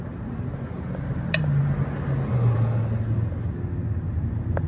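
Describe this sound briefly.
A vehicle engine running with a low hum.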